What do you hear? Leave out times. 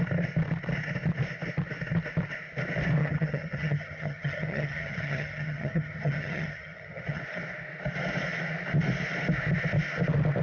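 Wind rushing over a body-worn camera's microphone as the rider moves down a ski slope, mixed with the hiss of sliding on snow.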